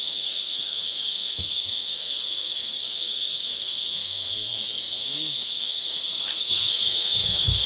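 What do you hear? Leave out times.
Steady, high-pitched chorus of insects.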